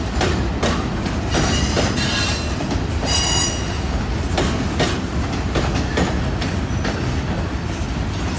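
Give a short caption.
Freight cars of a long mixed freight train rolling past: a steady low rumble of steel wheels on rail, broken several times by short high-pitched wheel squeals.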